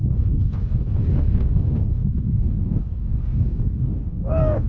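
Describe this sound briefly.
Wind buffeting the microphone on an exposed glacier ridge.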